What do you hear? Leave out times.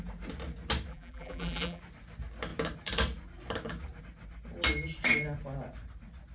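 Knife cutting and scraping at the white plastic nozzle of a sealant tube against a granite countertop: a long series of short, sharp clicks and scrapes.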